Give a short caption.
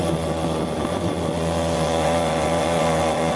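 Outboard motor pushing an inflatable boat, running loud and steady at one constant speed.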